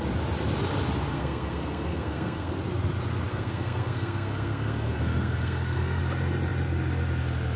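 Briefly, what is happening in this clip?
Mitsubishi Canter light truck's diesel engine pulling hard in a low gear up a steep incline, its note rising and falling as the driver works the throttle.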